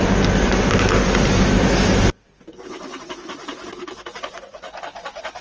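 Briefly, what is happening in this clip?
A spoon scraping and pressing blended mango pulp through a stainless-steel mesh strainer, a faint irregular scratching.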